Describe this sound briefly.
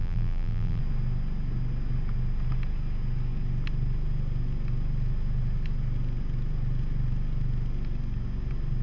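Steady low mechanical rumble, like an engine running, with a few faint ticks.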